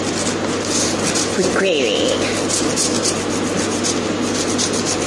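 Wax crayon rubbed across a paper plate in quick repeated strokes: the scratchy sound of colouring in.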